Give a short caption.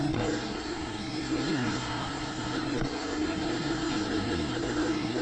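Vacuum cleaners running in short spliced clips, each a steady motor whine at its own pitch.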